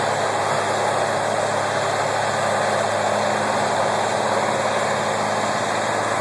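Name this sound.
wood chipper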